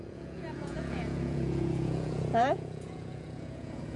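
A motorcycle engine passing by, growing louder for about two seconds and then fading away.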